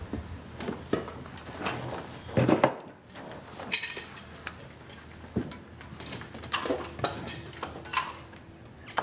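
Irregular metallic clinks and knocks of clamps and tools against wood as a steamed oak plank is forced against a wooden boat's frames. The loudest knocks come about three and four seconds in.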